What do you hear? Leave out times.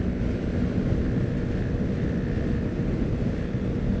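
Steady riding noise from a motor scooter cruising along a road: wind rushing over the helmet camera's microphone with the scooter's engine droning underneath, at an even level throughout.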